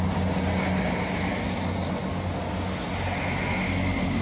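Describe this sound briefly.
Class 158 diesel multiple unit running past close by.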